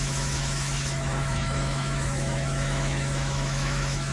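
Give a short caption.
Pressure washer running steadily: a constant engine drone under the hiss of the water jet on concrete.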